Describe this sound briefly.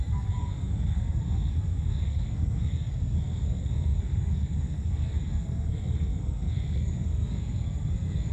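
Evening outdoor ambience: insects trilling steadily and high, over a low steady rumble, with a few short bird chirps now and then.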